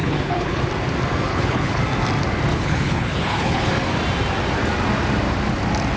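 Steady din of busy street traffic, mostly motorbike and scooter engines passing through an intersection.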